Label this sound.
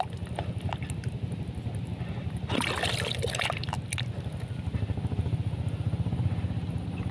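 water splashing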